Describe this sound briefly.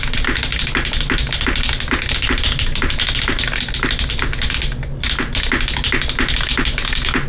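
Continuous fast typing on a Smith and Rune Iron165 mechanical keyboard with lubed vintage Cherry MX Black linear switches, an aluminium plate and GMK keycaps: a dense, steady stream of keystroke clacks with a couple of very brief pauses.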